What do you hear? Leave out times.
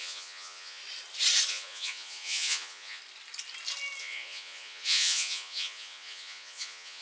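Water splashing and pouring in a few short bursts, with scattered clicks and knocks.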